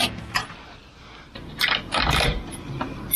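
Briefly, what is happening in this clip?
Keys on a lanyard jangling and a key turning in a door lock, a run of irregular metallic clicks and rattles.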